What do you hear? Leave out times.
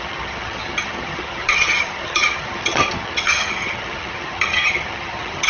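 Metal spoon clinking against a glass dessert bowl while eating, about six light clinks that ring briefly.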